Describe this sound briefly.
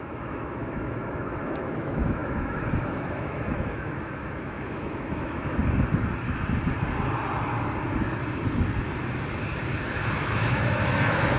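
Boeing 737-800 jet on landing approach, its twin CFM56-7B turbofans running at approach power as a steady rumble.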